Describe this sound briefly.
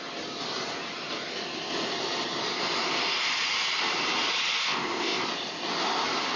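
Vacuum cleaner switched on, its motor whining up to speed, sucking cutting debris out of a model glider's fuselage bay through a crevice nozzle.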